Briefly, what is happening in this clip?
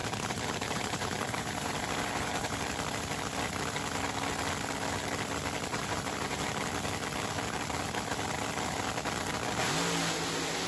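Nitro-burning fuel altered drag car's engine running loud at the starting line.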